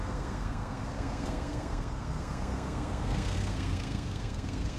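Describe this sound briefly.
Road traffic on a city street.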